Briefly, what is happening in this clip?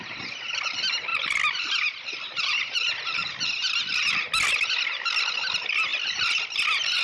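Dense colony of elegant terns calling, many birds at once in a continuous overlapping chorus of high squealing calls. Occasional sharp clicks sound through it.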